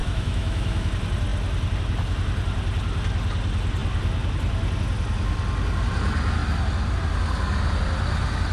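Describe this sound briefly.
Ford F-250 pickup's engine running steadily as the truck drives slowly up out of shallow river water, its tyres churning through the water.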